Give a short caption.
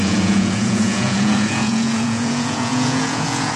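A pack of mini stock pickup trucks racing around a short oval track, several engines at once rising and falling in pitch again and again as the trucks circle past and away.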